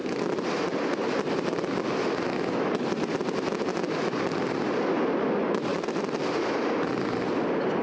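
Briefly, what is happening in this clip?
Fireworks display: a dense, unbroken barrage of sharp bangs and crackling as many shells burst in quick succession.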